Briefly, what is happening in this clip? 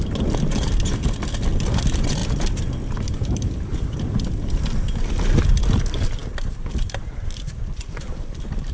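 Mountain bike riding over a dirt trail, heard through a mounted GoPro: tyre rumble with constant rattling and clicking of the bike over bumps, louder in stretches.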